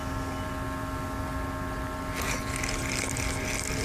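A small motor's steady hum with several faint steady whining tones. About halfway in, a soft high hiss joins it.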